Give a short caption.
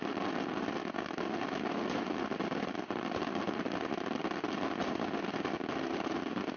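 Daytime ground fireworks barrage: firecrackers going off in a dense, unbroken crackle that holds steady throughout.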